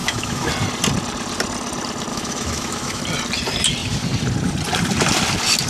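A boat's outboard motor idling low and steady, with water sounds and a few sharp knocks, one right at the start and one about four seconds in.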